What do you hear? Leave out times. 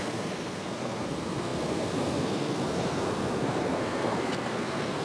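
Ocean surf: a steady, constant hiss of waves breaking and washing.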